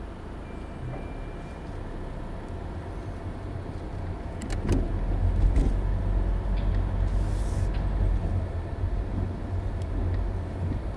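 Low rumble of a car driving slowly up a ferry loading ramp, heard from inside the cabin. The rumble grows louder about halfway through, with a few sharp knocks around the same time.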